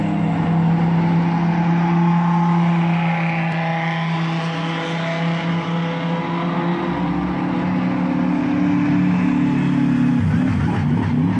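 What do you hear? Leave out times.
GT3 race car engines running at a steady low speed down the pit lane, a constant, unchanging engine note.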